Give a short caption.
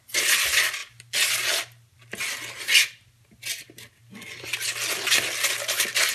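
Spatula stirring a thick mayonnaise and brown-sugar mixture in a white mixing bowl, scraping against the bowl in repeated strokes.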